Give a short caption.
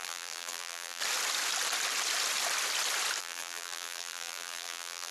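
Shallow stream flowing steadily, a constant rush of water.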